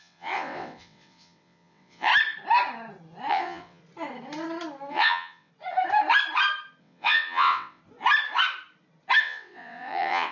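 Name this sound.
dog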